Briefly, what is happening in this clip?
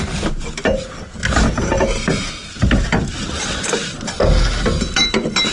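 Irregular clicks, knocks and light metal clinks of steel exhaust pipe and bends being handled and fitted.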